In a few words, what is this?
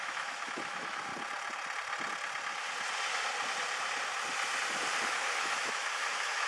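tractor engine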